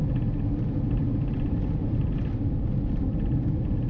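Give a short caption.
Camper van driving at steady highway speed: a constant low rumble of tyres on the road and the engine.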